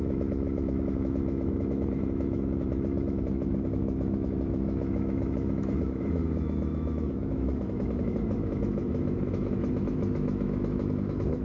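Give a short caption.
Kawasaki Ninja ZX-25R inline-four engine heard from the rider's seat: it climbs briefly.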